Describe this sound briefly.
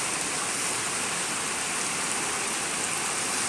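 Fast, shallow river rushing over stones in rapids.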